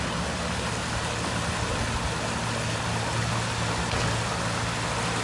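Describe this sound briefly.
Outboard motor running at a steady speed, with a wash of water noise over it.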